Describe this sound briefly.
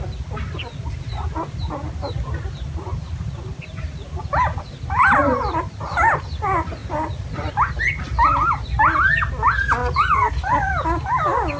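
Newborn puppies crying for their mother.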